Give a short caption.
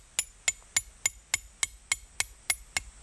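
Metal peg hammer driving a tent stake into stony ground.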